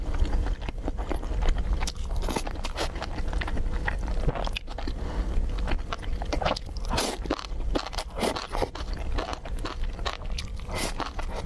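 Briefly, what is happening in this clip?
Close-miked eating sounds: chewing mouthfuls of rice and saucy food, with wooden chopsticks clicking and scraping against a plastic takeout box at irregular moments.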